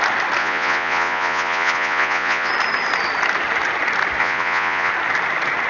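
Steady applause from spectators and teammates clapping in a basketball gym.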